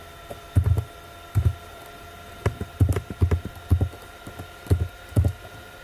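Computer keyboard typing: a dozen or so irregular keystrokes, each a sharp click with a dull thump, some in quick pairs, over a faint steady electrical whine.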